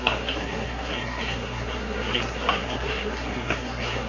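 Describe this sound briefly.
Aquarium filter running: water trickling and dripping in irregular small ticks over a steady low hum.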